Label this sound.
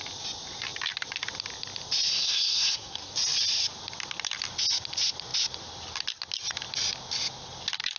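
spray can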